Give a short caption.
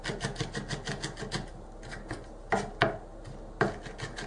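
Ulu knife rocked back and forth through nuts in a white plastic chopping bowl, mincing them.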